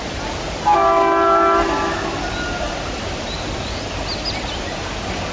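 A diesel locomotive's horn sounding one blast about a second long, from a train not yet in sight down the line.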